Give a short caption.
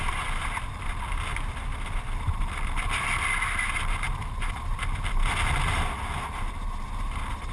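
Yamaha XT660Z Ténéré's single-cylinder engine running as the bike is ridden along a gravel road, with wind rushing over the microphone and a steady low rumble.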